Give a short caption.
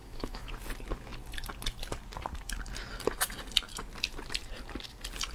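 Close-miked eating of boiled shellfish: an irregular run of small cracks and snaps as the shells are bitten and pulled apart, with wet chewing and sucking of the meat.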